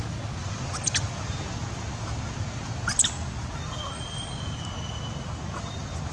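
Two brief, shrill squeaks from a baby macaque, about one and three seconds in, over a steady low background rumble.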